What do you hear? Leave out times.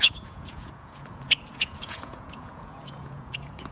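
Tennis balls being struck by rackets and bouncing on a hard court during a rally.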